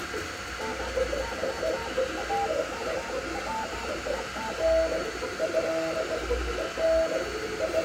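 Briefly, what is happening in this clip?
Sapphire Plus CoreXY 3D printer printing at 130 mm/s: its stepper motors sing short, constantly changing tones as the print head darts about, over the steady whir of the cooling fans.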